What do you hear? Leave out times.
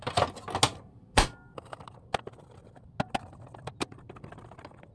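Scattered clicks and knocks of a portable turntable's plastic case being closed up and screwed shut with a hand screwdriver.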